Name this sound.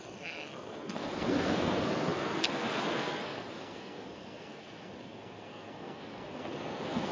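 ocean waves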